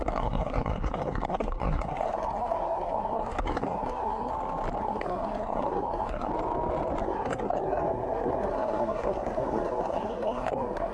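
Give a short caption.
A bicycle being ridden, recorded from the bike.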